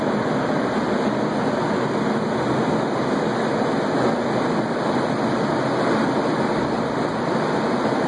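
Steady, loud rushing of air from the heaters and fans of a bed bug heat treatment blowing hot air through the room.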